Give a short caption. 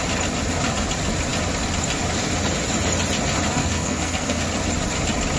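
Yanmar combine harvester running steadily while cutting rice: a loud, even engine drone with a strong low hum, mixed with the clatter of its header and threshing machinery.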